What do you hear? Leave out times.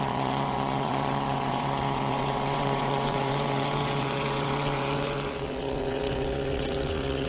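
The Bugatti 100P replica's twin engines running on the ground, driving its contra-rotating propellers with a steady, even hum.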